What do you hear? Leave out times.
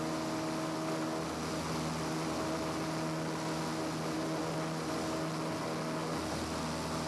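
Light aircraft's piston engine and propeller running steadily at high power in the climb after a touch-and-go, heard from inside the cockpit as a loud, even drone of several held tones.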